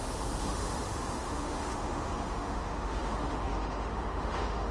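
Engineering train of flat wagons loaded with concrete sleepers rolling past on the rails in a steady rumble, with a few faint wheel clicks as the last wagons go by.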